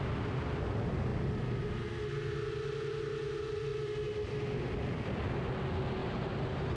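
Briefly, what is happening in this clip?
FPV quadcopter's four Eachine 2507 1800kv brushless motors and propellers whining, recorded on board, over a loud rush of air.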